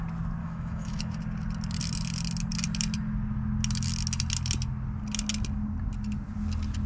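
Small plastic wind-up toy being handled and wound, its gears clicking in several short ratcheting bursts. A steady low hum sounds underneath.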